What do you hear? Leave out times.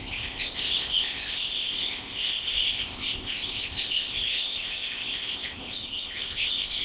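A songbird chirping and twittering without a pause, a quick run of short, high notes.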